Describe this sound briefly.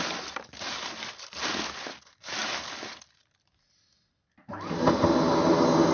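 Plastic wrappers and paper crinkling in short bursts.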